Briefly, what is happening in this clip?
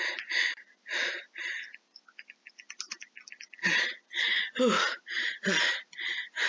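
A runner panting hard.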